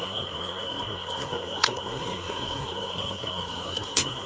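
A chorus of frogs trilling steadily in the background, a continuous high, fluttering trill. Two short clicks come about two seconds in and again near the end.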